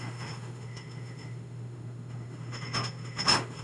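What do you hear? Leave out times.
Glass canning jars clinking against one another and against a metal baking tray as the tray is pulled out of the oven.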